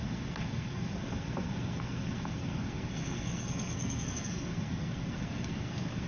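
Small precision screwdriver turning screws into a laptop's metal screen frame, giving a few light clicks, over a steady low background rumble. About three seconds in there is a high, pulsed trill lasting about a second and a half.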